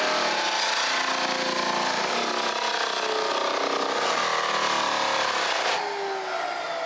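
Electric floor sander running on timber decking boards, its motor pitch wavering as it works. The loud grinding cuts off abruptly about five and a half seconds in, leaving a quieter, falling tone as it winds down.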